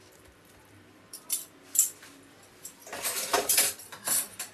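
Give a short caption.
Metal cutlery clinking and clattering.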